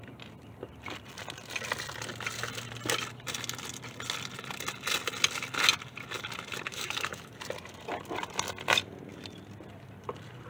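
Brake shoes and parts being handled off camera: rustling with a run of small clicks and knocks, busiest in the middle and loudest about five to six seconds in.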